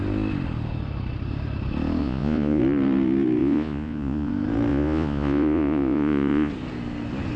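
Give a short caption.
Dirt bike engine running hard.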